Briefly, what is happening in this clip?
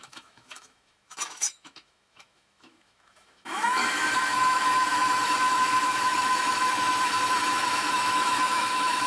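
Metal-cutting bandsaw running and cutting a metal flat bar, its motor a steady whine.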